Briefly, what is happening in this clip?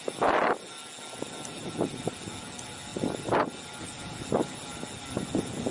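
Wind buffeting the microphone of a handlebar-mounted camera on a moving bicycle.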